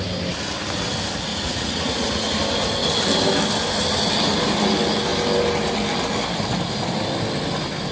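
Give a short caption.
HO-scale model trains running on a layout: the steady whirr of small electric motors and wheels rolling on the track.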